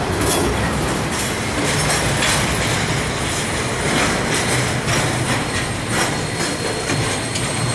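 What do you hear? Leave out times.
Double-stack intermodal train's well cars rolling past: a steady rumble of steel wheels on rail, with many wheel clicks.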